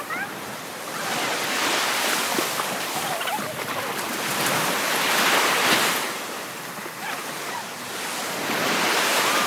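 Small waves breaking and washing up a sandy beach, the surf swelling and easing three times.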